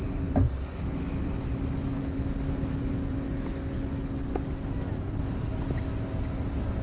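Outdoor court ambience: a steady low rumble with a constant hum. A single sharp thump comes under half a second in, and a few faint clicks follow later.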